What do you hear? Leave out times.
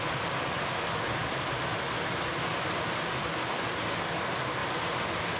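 Heavy rain falling steadily on waterlogged rice paddies, an even hiss.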